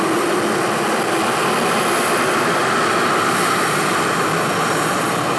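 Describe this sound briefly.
Boeing 737-800 twin CFM56-7B turbofan engines running at taxi power as the jet taxis by.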